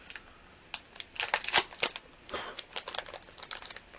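A small plastic snack wrapper crinkling and crackling as it is worked open by hand. There is a brief quiet at first, then a run of crackles from about a second in.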